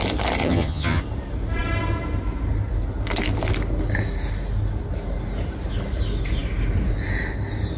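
Handfuls of raw ash gourd cubes dropped into a steel pot of boiling water, faint splashes near the start and again about three seconds in, over a low steady hum.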